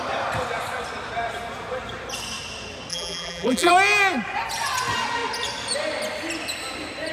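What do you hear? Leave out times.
A basketball bouncing on the hardwood floor of an echoing gym, among the voices of players and onlookers.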